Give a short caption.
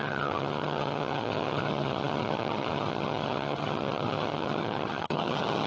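Heavy hiss of a worn early sound-film soundtrack.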